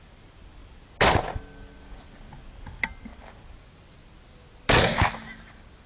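Two AR-15 rifle shots about four seconds apart, each trailing off in an echo. The second is followed a moment later by another sharp crack, and a faint click falls between the two shots.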